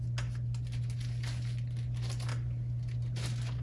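Light crinkling and rustling with a few small clicks, from paper and craft supplies such as markers being handled on a table, over a steady low hum.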